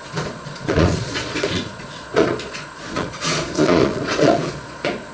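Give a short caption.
Kitchen clatter: a string of knocks and clunks from someone working at the stove and sink.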